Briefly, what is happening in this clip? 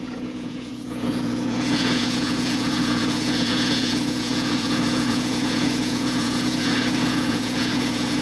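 Soldering work on a micro USB charging port's joints.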